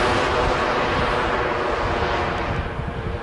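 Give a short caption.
Turbine-powered radio-controlled model jet flying overhead: a continuous jet rush and whine whose pitch swings slowly up and down as it circles.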